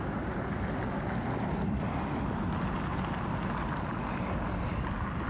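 Steady engine and road noise heard from inside a moving vehicle, with a slight swell about one and a half seconds in.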